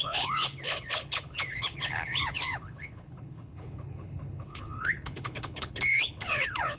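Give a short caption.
Ringneck parakeets chirping and squawking: quick rising and falling calls mixed with rapid sharp clicks, in three bursts with short lulls between them.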